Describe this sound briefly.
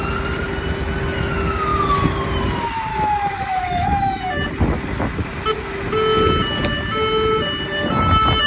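Emergency vehicle siren wailing, its pitch sliding down, up and down again.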